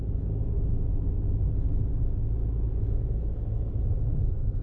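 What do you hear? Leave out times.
Fiat Ducato van's engine and road noise heard from inside the cab while driving, a steady deep rumble with an even engine hum.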